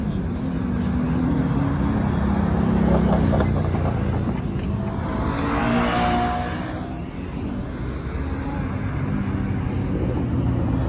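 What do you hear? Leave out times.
Several cars driving past one after another on a multi-lane road, over a continuous engine rumble. Engine and exhaust notes rise in pitch as cars accelerate and fall as they go by.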